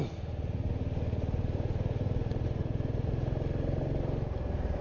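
Royal Enfield motorcycle engine running steadily while riding, a dense, even stream of rapid exhaust pulses.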